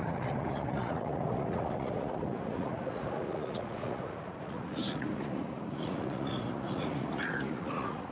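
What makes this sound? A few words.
wind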